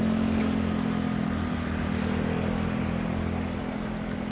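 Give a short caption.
Yamaha Xeon 125 automatic scooter's single-cylinder engine running steadily while riding, over a constant rushing noise.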